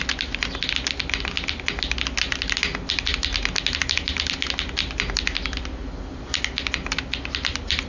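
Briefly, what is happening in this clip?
Fast, continuous typing on a QK65 65% mechanical keyboard with lubed KTT Kang White V3 linear switches and no case foam: a dense stream of keystroke clacks.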